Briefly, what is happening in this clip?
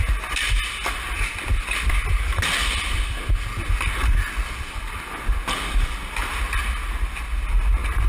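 Hockey skate blades scraping and swishing on rink ice.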